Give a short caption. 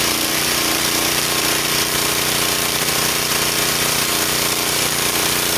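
Pressure washer running: a Honda GX270 single-cylinder engine driving a General Pump triplex pump, with water spraying from the wand.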